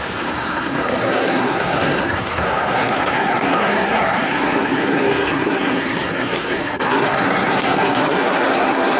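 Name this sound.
model train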